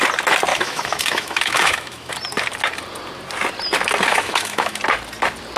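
Claw hammer knocking on the hard baked clay crust of a clay-roasted leg of lamb, cracking it open: irregular sharp taps and cracks, with pieces of dried mud breaking off and clattering onto a metal tray, and a brief lull a little over one and a half seconds in.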